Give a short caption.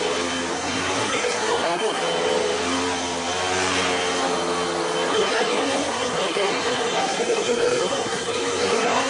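Hoover WindTunnel upright vacuum cleaner running super loud over carpet, a steady motor drone with a rushing hiss of air, wavering slightly as it is pushed back and forth.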